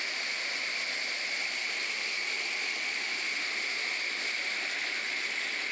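Water rushing steadily through a shrimp pond's bottom drain, a loud even hiss with no change in level.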